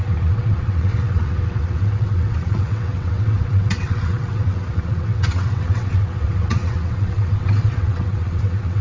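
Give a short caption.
Chicken and green peppers stir-frying in a wok, with faint sizzling over a steady low hum, and a metal spatula scraping and clicking against the wok now and then.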